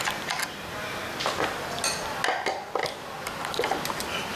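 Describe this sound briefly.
Small metal clinks, taps and scrapes as parts on an electric water heater's heating-element flange are worked loose by hand.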